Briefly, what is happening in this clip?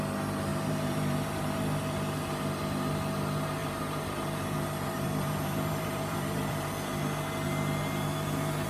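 Samsung front-loading washing machine spinning a duvet.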